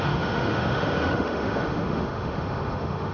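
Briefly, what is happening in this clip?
Airflow rushing past a hang glider pilot's helmet in flight, picked up by a microphone inside the helmet as a steady wind rush.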